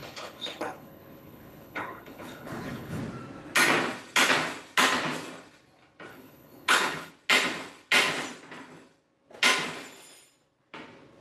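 Hammer blows on metal: three strikes about half a second apart, a pause, three more, then a single strike, each with a short fading ring.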